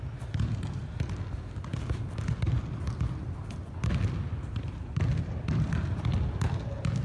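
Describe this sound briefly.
Soccer ball being juggled: a run of irregular dull thumps as foot, thigh and head touches keep the regular-size ball in the air.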